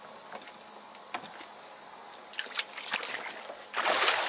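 A flathead catfish splashing into the river beside the boat about four seconds in, one short loud splash, as it is let go. Before it come a few faint knocks from handling in the boat.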